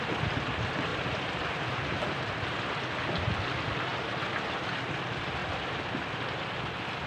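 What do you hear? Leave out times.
Steady hiss of rain falling during a typhoon, even throughout, with a few faint small knocks.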